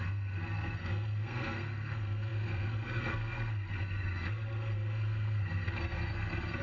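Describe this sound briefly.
BMW GS adventure motorcycle's engine running under load on a dirt track, its note rising and falling with the throttle.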